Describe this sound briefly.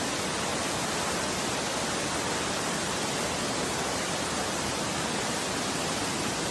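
Fast-flowing floodwater rushing along a street during heavy rain: a steady, even rushing noise with no breaks or separate splashes.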